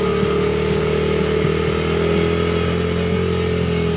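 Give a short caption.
A vehicle engine idling steadily, its pitch drifting slightly up and back down.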